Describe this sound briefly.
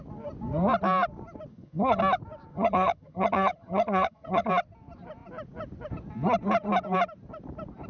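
Goose calls blown close by, calling to geese overhead.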